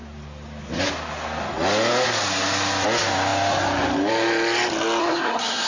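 Lancia Stratos rally car's engine, faint at first and then loud from about a second in as the car arrives. It revs hard, climbing in pitch again and again with short throttle lifts between as it is driven through a loose-surface corner. Near the end gravel sprays under the tyres.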